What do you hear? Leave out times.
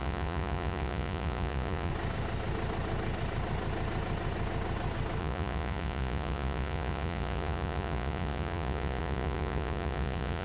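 Tractor's diesel engine running steadily at low speed while it pulls a vegetable transplanter, a low even rumble with a fast regular pulse.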